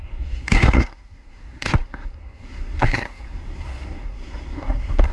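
Waves slamming against a small wooden sailboat's bow and throwing spray: three loud splashes about a second apart, then smaller slaps, over a steady rumble of wind on the microphone.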